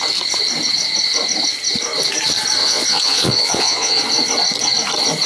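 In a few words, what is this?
cricket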